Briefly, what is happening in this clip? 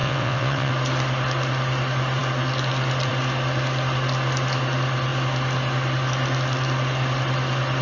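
A steady low electrical hum from a running kitchen appliance, with scattered faint crinkles and ticks of the plastic wrap on a ground beef package being handled.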